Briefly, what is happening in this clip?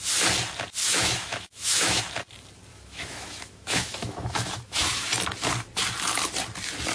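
Hands squeezing and pressing soft slime, giving dense irregular runs of sharp clicks and pops.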